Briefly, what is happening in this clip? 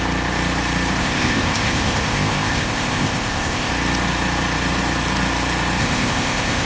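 Generac GP5500 portable generator engine running steadily, powering a stick welder.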